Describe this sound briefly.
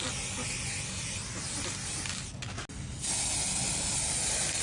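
Aerosol spray-paint can spraying: long hissing sprays broken by short pauses.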